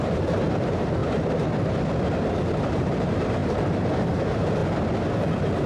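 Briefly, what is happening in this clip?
Double-stack container cars of a freight train rolling across a steel trestle bridge: a steady, unbroken noise of wheels on rail.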